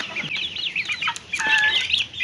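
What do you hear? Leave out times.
Young poultry peeping constantly in rapid, high-pitched cheeps.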